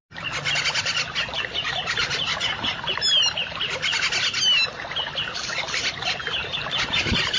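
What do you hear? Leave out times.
Cucak jenggot (grey-cheeked bulbul) calling in fast, harsh, overlapping chattering phrases, dense and continuous.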